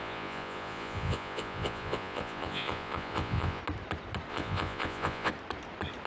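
Small Hultafors hatchet choked up at the head, making quick short strokes into a wooden spoon blank stood on end on a log to rough out its shape. It gives a run of sharp wooden knocks, about four a second, that starts softly about a second in, grows stronger and stops shortly before the end.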